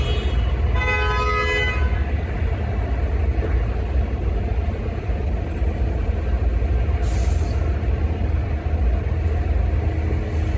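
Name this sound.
subway train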